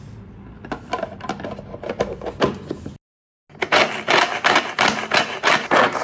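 Manual pull-string food chopper chopping broccoli: each pull of the cord spins the blades inside the plastic bowl with a quick clattering whirr. The pulls come about three a second, quieter at first, then louder after a short break.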